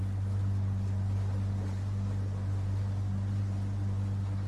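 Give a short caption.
Surf and wind noise.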